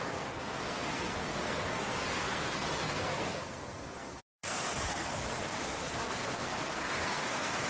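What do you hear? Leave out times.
Small sea waves washing onto a sandy beach, a steady surf wash with some wind on the microphone.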